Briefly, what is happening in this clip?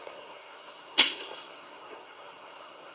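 Fireworks display.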